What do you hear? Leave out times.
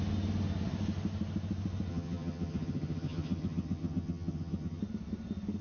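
Truck and pickup engines labouring up a steep climb, with motorcycles passing, heard as several separate clips that change abruptly.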